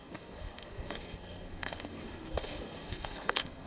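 Footsteps on a sandy stone path, a scatter of short scuffs and clicks, louder and closer together about three seconds in, with faint voices in the background.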